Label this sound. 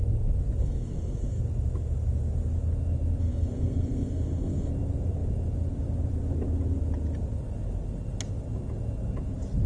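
trolling motor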